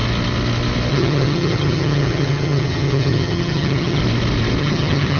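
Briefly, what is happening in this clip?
Single-cylinder Briggs & Stratton Animal kart engine running at racing speed, heard onboard the champ kart.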